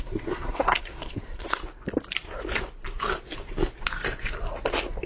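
Close-miked chewing and biting of soft, sauce-soaked meat, with many sharp wet mouth clicks at an irregular pace.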